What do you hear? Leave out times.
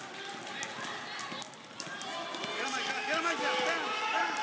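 A basketball bouncing on a gym floor, with scattered thuds, under overlapping shouts and chatter from players and spectators in the echoing gym.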